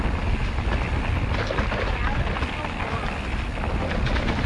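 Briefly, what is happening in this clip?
Mountain bike riding over a dirt and gravel trail covered in dry leaves: tyres rolling and crunching, with occasional knocks from the bike over rough ground, under steady wind buffeting on the microphone.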